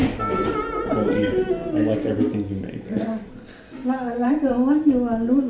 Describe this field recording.
walking around at dinner in oak park